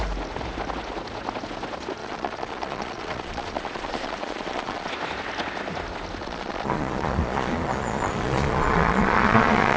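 Outdoor street ambience with a crackling rumble like wind buffeting the microphone. About halfway through, a vehicle engine's low hum comes in, rising and falling in pitch and getting louder before easing off near the end.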